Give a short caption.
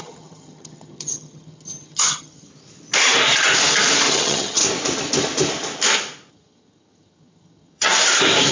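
Motorcycle engine cold-started.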